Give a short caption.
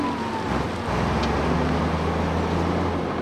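Crawler bulldozer's diesel engine running hard as the blade pushes a pile of soil and rock.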